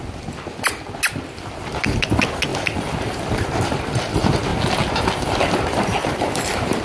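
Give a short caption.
Hooves of several saddled horses or mules moving at a trot and lope over the soft sand of an arena floor, heard as low, muffled footfalls and scuffing.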